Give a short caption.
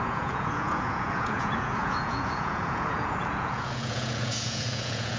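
Steady outdoor hiss.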